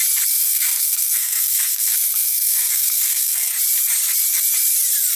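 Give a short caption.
Angle grinder with an abrasive disc grinding the edge of a small steel plate, running steadily with a high whine.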